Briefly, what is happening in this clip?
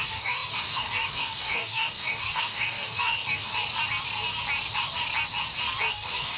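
A chorus of frogs calling, many short calls repeating and overlapping, over a steady high-pitched drone.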